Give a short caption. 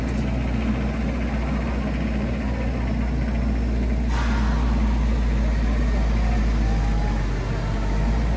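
An engine idling steadily with a low hum.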